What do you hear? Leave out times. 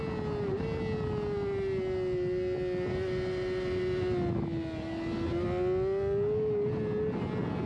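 Racing motorcycle engine running hard at high revs on track, over a rush of wind noise. The engine note slowly rises and falls, with a few quick dips and jumps in pitch.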